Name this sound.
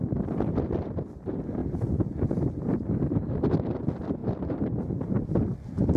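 wind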